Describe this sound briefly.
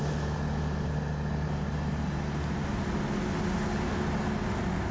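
Can-Am Outlander ATV engine running steadily as it is ridden, its pitch shifting a few times with the throttle.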